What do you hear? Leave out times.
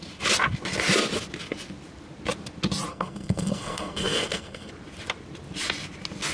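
Paper handled and folded by hand.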